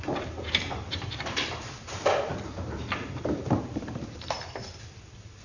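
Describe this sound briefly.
Several Norwegian Forest Cats moving about on a hard tiled floor: scattered soft taps and knocks over a low steady room hum.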